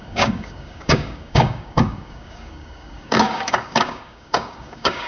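A new upper control arm on a 2012 Dodge Charger clunking and knocking against its mounts and the body while it is worked into place by hand: about nine sharp, separate knocks spread over several seconds.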